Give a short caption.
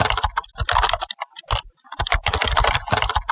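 Typing on a computer keyboard.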